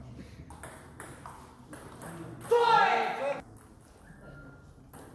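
Table tennis ball clicking off bats and the table, with short sharp ticks through the serve and rally. About two and a half seconds in, a loud voice calls out for about a second.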